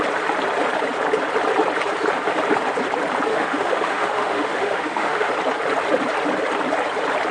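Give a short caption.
Shallow creek flowing right in front of the microphone: a steady, unbroken rush of running water.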